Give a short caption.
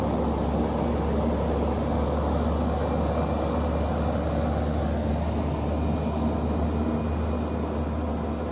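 Cabin sound of a Cessna 208B Grand Caravan's single turboprop engine and propeller during landing.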